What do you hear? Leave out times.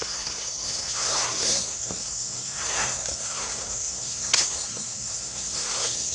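Steady high-pitched insect drone throughout.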